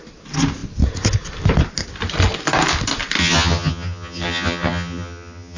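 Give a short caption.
Footsteps crunching and scuffing over a debris-strewn floor.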